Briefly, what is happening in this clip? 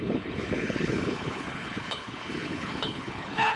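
Boeing 737 jet airliner taking off, its engines a steady, rough rumbling roar.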